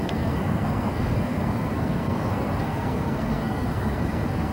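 EU07 electric locomotive hauling a passenger train as it pulls away slowly: a steady low rumble of the locomotive and rolling carriages, with one sharp click just after the start.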